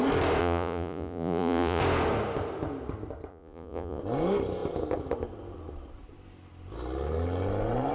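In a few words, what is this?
car exhaust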